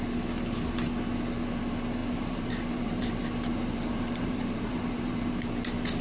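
Light clicks and rubbing of thin cardboard trading cards being prised apart by fingers where two cards are stuck together, with a sharper cluster of clicks about five and a half seconds in. A steady low hum runs underneath.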